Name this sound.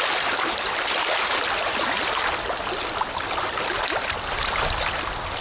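water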